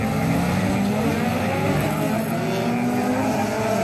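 A pack of jokamies-class folkrace cars pulling away from a standing start together, several engines revving hard at once and climbing in pitch as they accelerate.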